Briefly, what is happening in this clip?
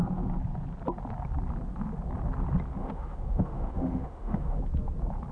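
Muffled water noise picked up by an underwater camera: a low rumble and slosh with many small clicks and knocks, the higher sounds cut away.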